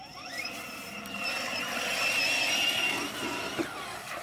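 Electric motor and gearbox of a radio-controlled scale crawler truck whining as it drives through muddy water: the whine rises in pitch about half a second in, holds steady, and drops away about three and a half seconds in, with a single knock at that point.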